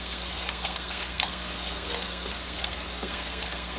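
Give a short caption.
Spiral compact fluorescent bulb being screwed by hand into a softbox lamp socket: faint, irregular clicks and small scrapes as it turns, over a steady low hum.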